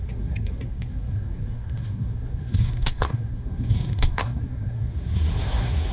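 Hand sewing through wool suit cloth: a few faint needle ticks, then the thread drawn through the cloth twice with a short swish, each pull ending in a sharp tick, followed by soft cloth rustling.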